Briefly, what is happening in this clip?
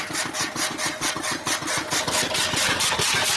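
Power-driven chaff cutter (kutti machine) running and chopping green fodder stalks as they are fed in, with a fast, steady chopping rhythm.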